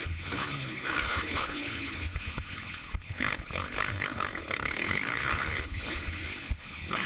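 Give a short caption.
KTM 450 SX ATV's single-cylinder four-stroke engine under hard riding, its pitch climbing and dropping over and over as the throttle is opened and shut through the gears. A few sharp knocks come through now and then.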